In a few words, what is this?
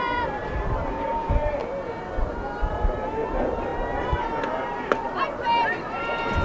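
voices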